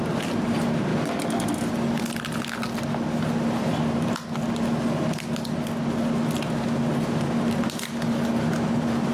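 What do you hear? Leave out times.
A large knife cutting and cracking through a lobster's shell on a cutting board, with scattered sharp cracks and knocks, over a steady low kitchen hum.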